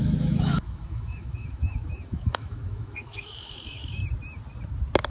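Putter striking a golf ball with a single sharp click about two and a half seconds in, over wind rumble on the phone microphone and faint high chirps repeating in the background. A loud low rumble at the start cuts off abruptly under a second in, and a few clicks come near the end.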